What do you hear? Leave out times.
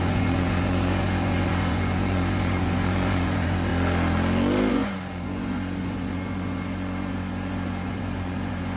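ATV (four-wheeler) engine running under way.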